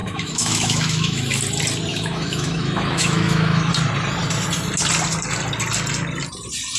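Water splashing and running as a batch of kuhol snails is washed in a metal basin and drained in a metal colander, with scattered sharp clicks of shells; the water sound drops away near the end.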